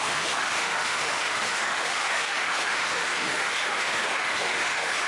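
An audience applauding, many people clapping together at a steady level.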